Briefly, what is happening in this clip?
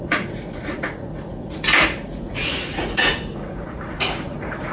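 Glass pan lid clattering on a square nonstick pan as it is lifted and set back.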